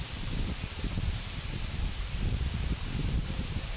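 Wind rumbling on the microphone outdoors, with short, high bird chirps in pairs about one and a half seconds in and again near the end.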